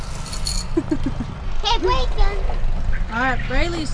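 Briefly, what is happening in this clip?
Young children's voices talking and calling out in short high-pitched bursts.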